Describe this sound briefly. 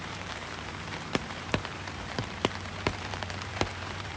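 Steady rain falling.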